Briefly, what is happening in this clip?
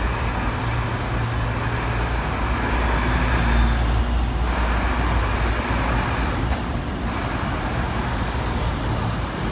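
N/W subway train running on the elevated steel structure overhead.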